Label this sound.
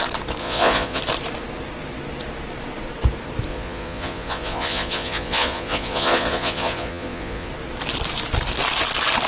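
card pack wrapper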